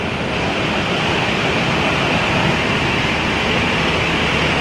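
Steady machinery rumble and hiss on a ferry's enclosed vehicle deck, growing a little louder during the first second and then holding even.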